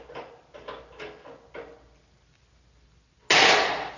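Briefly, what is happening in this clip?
Tabs being cut and worked off a steel door frame: a run of light metallic clicks and taps.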